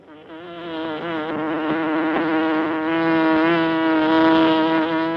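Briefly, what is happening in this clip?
Honey bees buzzing.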